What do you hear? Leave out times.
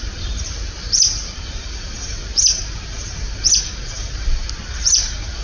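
Small songbirds chirping.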